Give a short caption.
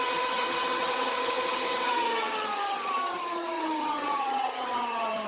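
Heavy 100 V Japanese electric hand planer with a 136 mm-wide blade drum, rated at about 1200 W, test-run with no load.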